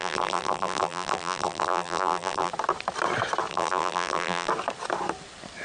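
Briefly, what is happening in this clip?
Hands mixing and kneading egg-and-flour pasta dough: quick, irregular pats and clicks.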